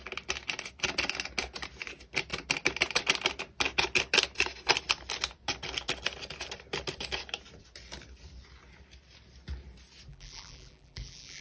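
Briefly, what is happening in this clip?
Hands squeezing and crumbling dry baking soda, soft crunching.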